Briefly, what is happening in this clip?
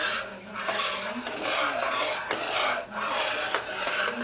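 Small spoon stirring a liquid in a stainless steel saucepan, scraping steadily around the bottom and sides with light clinks against the metal.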